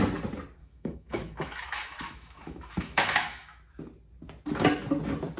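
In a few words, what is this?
plastic toys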